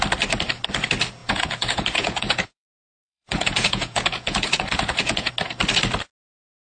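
Computer keyboard typing: rapid key clicks in two runs of about two and a half seconds each, with a pause of under a second between them. It serves as the sound of the on-screen text being typed out letter by letter.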